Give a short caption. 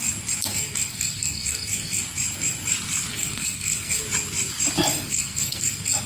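Crickets chirping in a steady, pulsing night chorus, with a few sharp clicks or knocks standing out above it.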